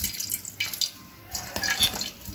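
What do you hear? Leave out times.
Cut galgal (hill lemon) pieces dropped by hand into a glass jar onto a layer of salt, landing with a string of irregular soft knocks and wet clicks against the glass.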